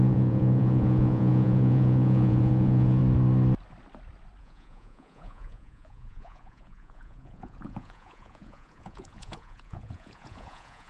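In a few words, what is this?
outboard motor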